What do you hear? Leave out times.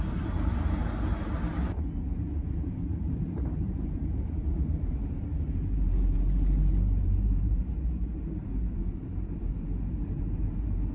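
Steady low rumble of road and engine noise inside a moving car's cabin.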